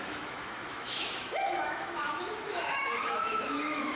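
Young children's voices chattering and calling out, with one voice breaking in suddenly louder about one and a half seconds in.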